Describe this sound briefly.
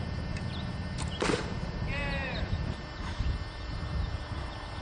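Wind rumbling on the microphone.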